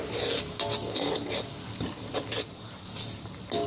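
Metal spatula knocking and scraping against a wok while stirring a hot spice broth, each knock leaving a short metallic ring, the loudest near the end. A soft sizzle fades during the first second.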